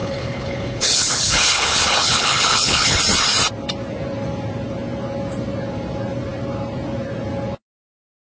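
CNC milling machine running with a steady whine, broken for about three seconds by a loud hiss of spray. The sound cuts off to silence about seven and a half seconds in.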